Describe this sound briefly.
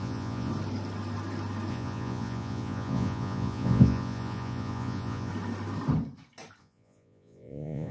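Front-loading washing machine running a rinse with heavy suds from washing-up liquid: a steady motor hum with water sloshing in the drum.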